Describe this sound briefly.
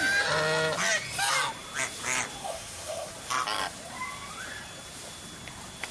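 A flock of domestic waterfowl calling in four loud bouts of rapidly repeated calls, with quieter gaps between.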